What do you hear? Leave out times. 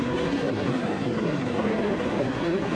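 Cars of a Norfolk Southern mixed freight train rolling past close by: a steady rumble of steel wheels on the rails.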